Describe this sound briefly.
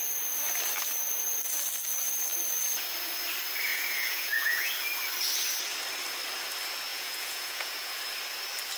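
Steady high insect drone over a hiss of outdoor ambience.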